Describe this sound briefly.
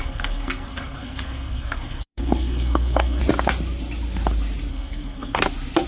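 Insects shrilling in a steady high tone.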